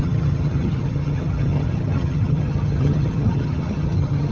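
Motorcycle cruising at steady highway speed, around 80 km/h on a stock exhaust, heard mostly as a constant low wind-and-engine rumble buffeting the microphone.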